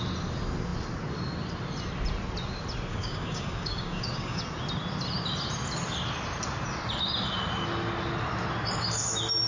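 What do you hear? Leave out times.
Small birds chirping and singing over a steady low background noise.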